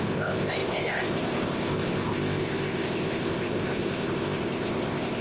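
An engine running steadily at one speed, a constant hum that cuts off abruptly near the end.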